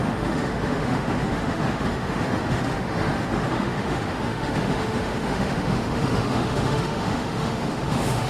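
Steady road and engine noise heard inside the cabin of a moving passenger van.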